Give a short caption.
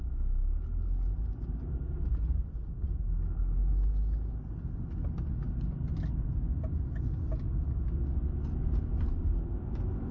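Car driving along a road, heard from inside the cabin: a steady low rumble of engine and tyres.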